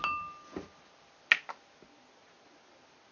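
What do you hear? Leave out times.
Small hard objects, likely metal parts and tools, clinking and clattering as they are handled on a workbench.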